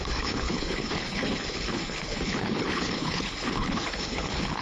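Woven plastic sack being handled, rustling and crinkling with many irregular small clicks and taps.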